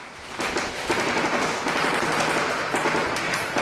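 Airsoft fire across an indoor arena: a dense, steady patter of many small ticks sets in about half a second in, like BBs striking barriers and other guns going off around the field.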